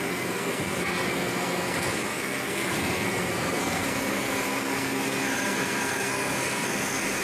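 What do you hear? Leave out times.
Aluminium stretch-bending machine running: a steady machine hum, with occasional sharp clicks and clunks from its clamps and cylinders working.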